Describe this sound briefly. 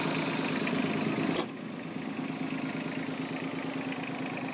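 Yanmar KE4 compact tractor's diesel engine idling steadily.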